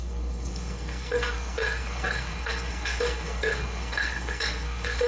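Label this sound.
stirring spoon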